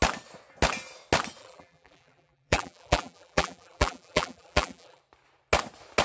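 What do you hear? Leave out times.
Semi-automatic pistol fired rapidly through a practical-shooting stage: about three dozen sharp shots in quick pairs and strings, with short pauses between strings as the shooter moves to new positions.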